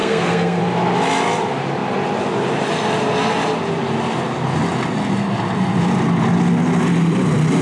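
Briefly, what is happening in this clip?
Dirt-track stock car V8 engines running hard at racing speed, loud and steady.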